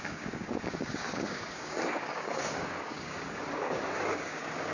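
Wind buffeting the microphone over the engine of a Toyota Land Cruiser 80-series 4.2-litre straight-six diesel working up a steep rocky dirt track. The engine's steady low hum comes through more clearly in the second half.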